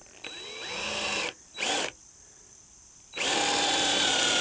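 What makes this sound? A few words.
cordless drill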